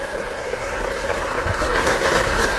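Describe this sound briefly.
Enamelled cast-iron casserole shaken on the hob.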